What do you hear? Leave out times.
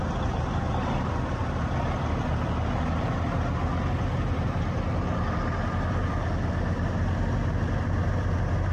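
Kenworth T800 feed truck's diesel engine running steadily as the truck moves at low speed, with a strong low hum.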